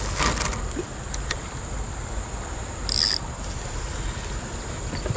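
Steady high-pitched drone of insects in riverside vegetation, over a low rumble. A short buzzy burst comes about three seconds in.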